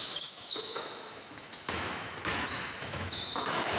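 A basketball bouncing a few times on a hardwood court while sneakers squeak in short, high-pitched chirps, in a large indoor arena.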